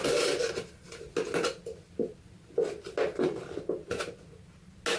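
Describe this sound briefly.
Cut brown plastic bottle pieces crinkling and crackling in irregular bursts as they are handled and threaded onto an elastic cord.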